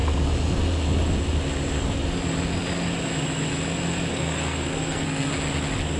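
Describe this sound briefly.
A homebuilt electric quadcopter's motors and propellers spin up and run in flight, heard close up from a microphone on the craft. The hum is steady.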